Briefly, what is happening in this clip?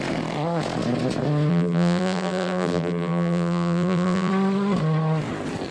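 Rally2-class rally cars with turbocharged four-cylinder engines running hard past the camera, one after another. The engine note climbs and drops sharply through gear changes and lifts. There is loose-surface tyre noise and gravel spray as they slide through.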